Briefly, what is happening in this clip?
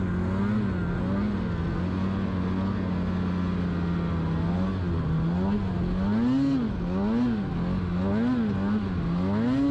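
Snowmobile engine revving, its pitch swinging up and down in repeated quick throttle blips. After a brief dropout it runs louder under steady throttle, pitch swelling and dipping.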